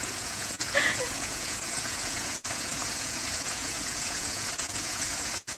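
Breaded chicken frying in hot oil in a frying pan, a steady sizzle.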